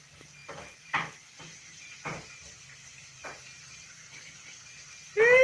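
A cat meows once near the end, a short call rising then falling in pitch, the loudest sound here. Before it, a few light clicks and taps.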